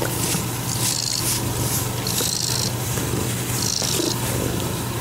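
Domestic cat purring steadily and quietly while being stroked, with a soft hiss that comes back about every second and a half.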